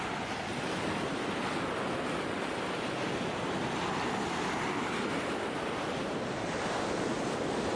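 Small sea waves breaking and washing onto the beach in a steady surf noise, with wind on the microphone.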